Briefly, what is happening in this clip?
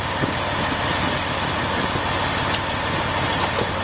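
A heavy military vehicle's diesel engine running, its low rumble swelling and easing at times.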